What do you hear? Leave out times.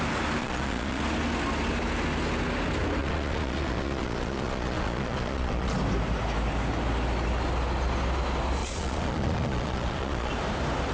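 Heavy Mitsubishi Fuso diesel trucks running and pulling past at close range, one after another, with a steady low engine rumble over road traffic.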